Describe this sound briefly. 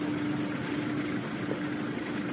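Steady engine drone of vehicles idling, with a constant low hum throughout.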